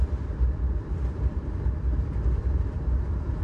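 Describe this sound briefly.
GE C44-9W diesel locomotives, each with a 16-cylinder GE FDL engine, running with a steady deep rumble as they move slowly through the yard.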